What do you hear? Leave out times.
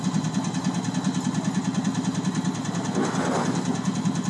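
A small engine running steadily, with a fast, even pulse.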